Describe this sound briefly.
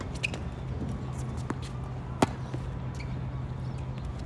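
Tennis rally on a hard court.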